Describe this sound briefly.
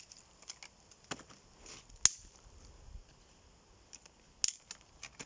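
Dry birch sticks and twigs knocking and clicking as they are handled and laid side by side on sand: scattered sharp wooden clicks in small clusters.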